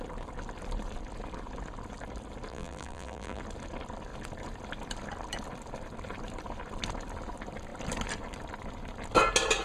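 A pot of mutton curry bubbling steadily at the boil. A brief clatter about nine seconds in as cut potato pieces go into the pot.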